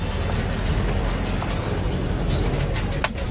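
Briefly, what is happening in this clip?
Heavy cleaver chopping through a goat head onto a wooden chopping block.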